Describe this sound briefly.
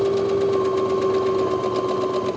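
Baby Lock computerized sewing machine stitching a seam through pieced quilt patches.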